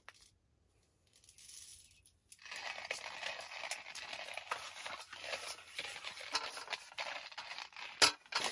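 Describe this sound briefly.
Hand coffee grinder being cranked.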